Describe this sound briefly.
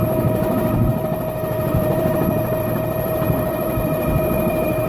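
Helicopter in flight, heard from inside the cabin: a steady, unbroken engine whine over the low beat of the rotor.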